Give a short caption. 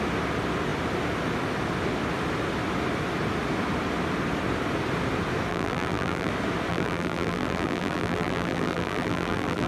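Automatic tunnel car wash at work: rotating strip brushes scrubbing a car under water spray, a steady rushing noise.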